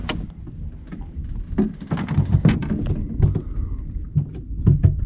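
Handling noises as a crappie is brought into a small boat and unhooked by hand: irregular clicks, taps and knocks, the loudest about two and a half seconds in.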